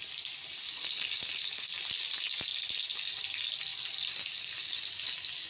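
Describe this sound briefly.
Chopped onion and crushed garlic frying in hot oil in a kadhai.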